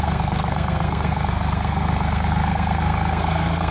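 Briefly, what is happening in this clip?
Sonalika DI 750 diesel tractor engine running steadily with an even, fast firing beat while its hydraulics tip up the soil-laden trailer bed.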